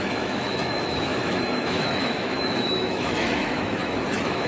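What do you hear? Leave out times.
Cable tray cold roll forming machine running, its roller stands forming a perforated sheet-metal strip: a steady mechanical running noise with a thin, steady high whine on top.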